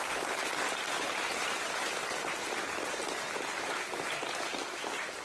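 A group of people applauding: many hands clapping at once, loudest at first and slowly fading.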